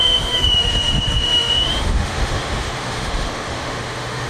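A boatswain's pipe sounding piping honours: one high held note for about two seconds that dips slightly and then rises sharply just before it stops. Under it there is a steady low rumble.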